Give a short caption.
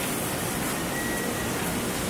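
Ceramic tile glazing line running: a loud, steady machine noise from the motors and the belt conveyor's turning pulleys.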